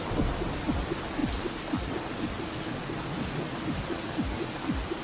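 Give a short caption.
Recorded thunderstorm: steady rain with a low, continuous thunder rumble and many small drop impacts.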